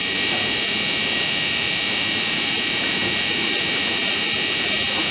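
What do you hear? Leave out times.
Steady high-pitched electrical whine made of several held tones.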